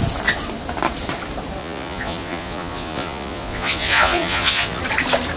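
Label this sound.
water splashing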